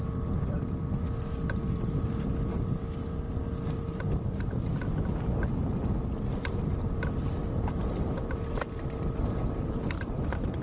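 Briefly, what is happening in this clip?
Small outboard motor running steadily at trolling speed, a constant hum with a few steady tones.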